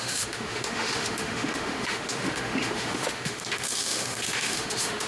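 Crunching and chewing of baklava, its flaky phyllo layers giving many quick sharp crackles.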